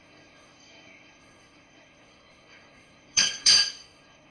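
Metal cutlery and china clinking as a table is laid: two sharp clinks about a third of a second apart, three and a half seconds in, each with a brief ring.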